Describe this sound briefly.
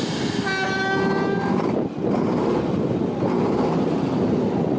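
1999 Mack CH613 tractor's diesel engine idling steadily.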